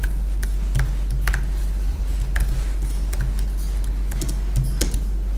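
Typing on a computer keyboard: irregular, uneven key clicks as a line of code is entered, over a steady low hum.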